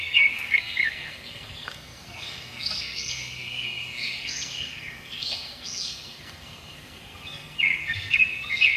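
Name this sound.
diesel engine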